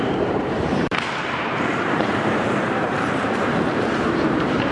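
Ice hockey game sounds in an echoing rink: skate blades scraping the ice and sticks clattering, broken by a brief dropout about a second in.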